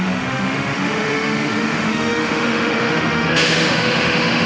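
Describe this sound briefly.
Crane truck's diesel engine revved up and held high for long stretches, falling back and rising again several times, as it runs the hoist during the lift.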